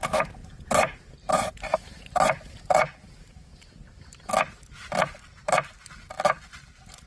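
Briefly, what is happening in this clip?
Kitchen knife chopping an onion on a wooden cutting board.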